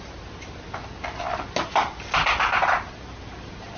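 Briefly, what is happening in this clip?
Hollow plastic Easter egg batted by cats, clattering and skittering across a tile floor in irregular bursts of clicks and rattles.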